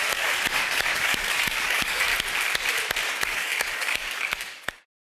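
Audience applauding, a dense steady clapping that thins out and then stops abruptly about five seconds in.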